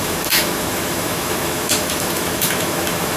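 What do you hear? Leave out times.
Lock pick clicking irregularly against the pins inside a brass Vachette 7000 half euro cylinder as it is picked with a hook pick and tension wrench.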